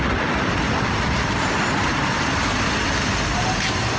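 Steady road traffic noise on a city street.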